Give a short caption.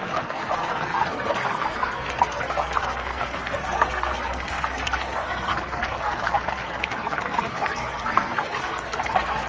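A stream babbling: steady running water with many small splashes and gurgles.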